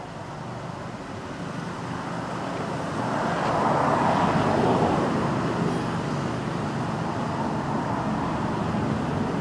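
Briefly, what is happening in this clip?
Road traffic.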